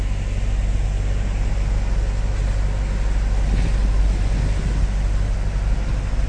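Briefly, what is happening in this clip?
Motorized passenger boat's engine running at a steady cruising drone, low and unbroken.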